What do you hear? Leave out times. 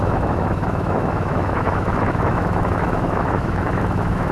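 Yamaha Virago XV1100's air-cooled V-twin engine running steadily while riding, under heavy wind rush on the microphone.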